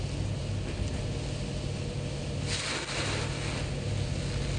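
A ferry's engines drone steadily, heard from inside the passenger cabin. About three seconds in there is a brief splashing rush, which fits spray from a wave breaking over the bow while the ferry runs into heavy seas.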